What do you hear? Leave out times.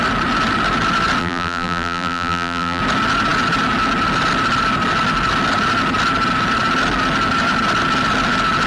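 Stand-up scooter riding fast over asphalt, heard from a camera low on its deck: a loud, steady rumble of tyres and wind with a constant high whine running through it.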